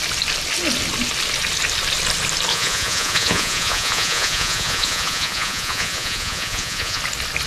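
Battered pickle slices frying in hot oil in a cast-iron skillet: a steady sizzling with many small crackles.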